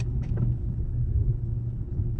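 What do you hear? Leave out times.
Wind buffeting a handlebar-mounted action camera and bicycle tyres rolling on a concrete path.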